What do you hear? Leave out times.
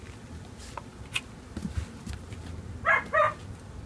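Rough collie puppies play-fighting: scattered light clicks and scuffles of paws and claws on the plastic grid floor.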